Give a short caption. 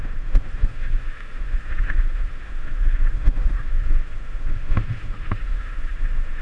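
Mountain bike descending a rocky dirt trail: a steady rumble of wind on the microphone and tyre noise, with scattered knocks and rattles as the bike goes over rocks.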